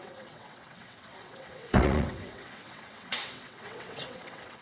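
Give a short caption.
Chicken liver and vegetables sizzling faintly in a stainless steel frying pan, broken by sharp clinks and knocks.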